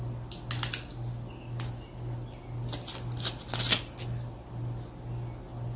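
Scattered sharp clicks and snips from handling a strip of rhinestones, over a low hum that swells and fades about twice a second.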